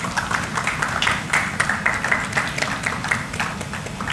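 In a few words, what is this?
applause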